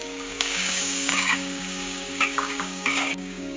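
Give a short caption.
Sliced pork sizzling in hot oil in a wok, with a metal spatula scraping and stirring in irregular clicks.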